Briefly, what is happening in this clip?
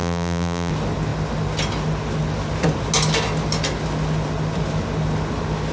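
Scattered metal clicks and taps of an open-ended wrench and caster bolts as swivel casters are tightened onto a steel tool-cart base.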